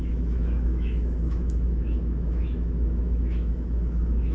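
A steady low rumble, with faint light ticks and scratches about twice a second from fingernails picking at the edge of a plastic screen-protector film. He is trying to lift off a layer that would not come away with the peel tab.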